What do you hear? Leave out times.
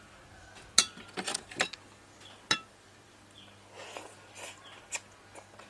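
Metal spoon clinking and scraping against a ceramic plate as boiled balut duck eggs are scooped up, in short sharp taps, with eating and chewing mouth sounds in between.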